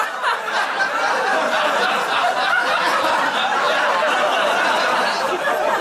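Crowd chatter and laughter: many voices overlapping at once, with no single speaker standing out, growing a little louder in the second half.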